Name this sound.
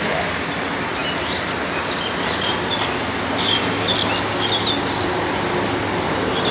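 piezo igniter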